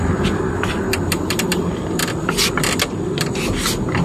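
Steering of a 1989 Jeep Cherokee XJ being turned by hand from lock to lock with the engine off, to bleed air from a newly installed power steering box: irregular clicks and rattles over a steady low rumble.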